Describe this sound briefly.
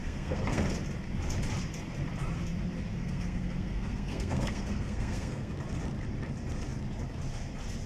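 City bus driving along a wet street, heard from inside the cabin: a steady engine and road rumble with tyre hiss and scattered short rattles from the bus interior.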